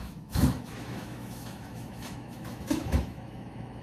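A few dull knocks and thumps in a small kitchen, about half a second in and again about three seconds in: footsteps across the floor and the refrigerator door being opened.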